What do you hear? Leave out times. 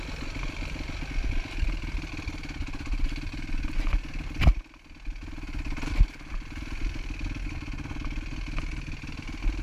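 Dirt bike engine running as the bike is ridden along a bumpy trail.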